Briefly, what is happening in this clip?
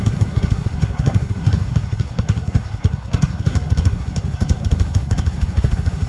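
1979 Harley-Davidson FLH Shovelhead's V-twin engine idling steadily, with no revving.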